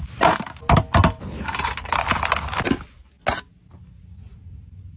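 Several sharp clicks and clinks in quick succession, then crinkly rustling, with one last click a little later: a perforated steel serving tray being handled on a plastic sheet.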